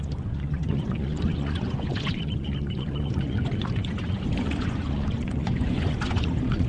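Choppy, closely spaced wind waves slapping against a wooden canoe's hull in a series of small splashes, over a steady heavy rumble of wind on the microphone.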